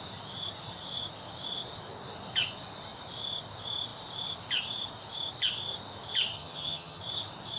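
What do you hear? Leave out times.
Bull-headed shrike giving its high-pitched takanaki territorial call.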